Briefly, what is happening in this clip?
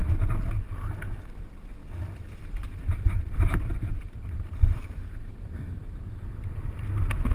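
Wind buffeting the microphone as a mountain bike rides fast down a rough dirt and gravel trail, with the hiss of rolling tyres and scattered knocks and rattles from the bike over bumps.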